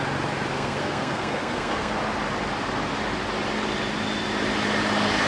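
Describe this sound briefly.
Steady outdoor background noise with a low hum underneath.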